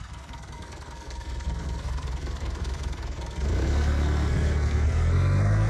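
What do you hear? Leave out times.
Engine of a turbocharged, engine-swapped Daihatsu Taft GT off-roader, running under load as it drives on dirt.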